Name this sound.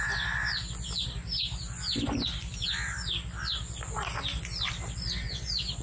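birds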